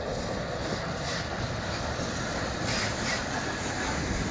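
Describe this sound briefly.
Steam-hauled passenger train, led by the steam locomotives Tornado (an LNER A1 Pacific) and King Edward I (a GWR King class), passing close by: a steady rumble of the engines and coaches on the rails.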